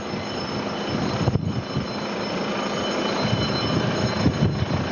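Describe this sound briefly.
Strong wind buffeting the microphone.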